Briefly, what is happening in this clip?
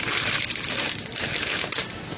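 Clear plastic bag crinkling as it is unfolded and handled.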